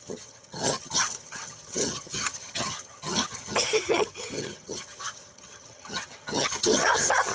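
A small shaggy dog making short, excited vocal sounds while running about in the snow, with rustling noises in between and a cluster of sounds near the end.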